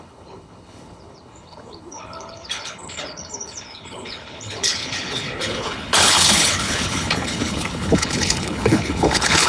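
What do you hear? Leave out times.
Zwartbles lambs stampeding to a metal feed trough and eating pellets.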